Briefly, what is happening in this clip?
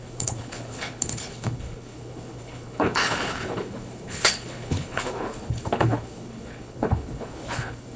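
Typing on a computer keyboard: irregular runs of key clicks, over a steady low hum.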